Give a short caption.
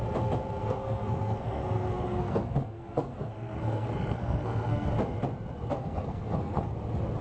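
Tokyu 5000 series electric train running, heard from inside the car: a steady rumble of wheels on rail with scattered clicks at the rail joints.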